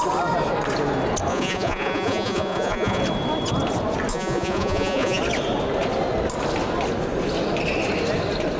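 Fencers' feet tapping and stamping on a metal piste, heard as many sharp clicks, over the steady chatter of a crowded sports hall.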